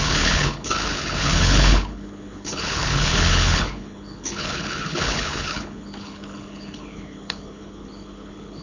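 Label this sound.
sewing machine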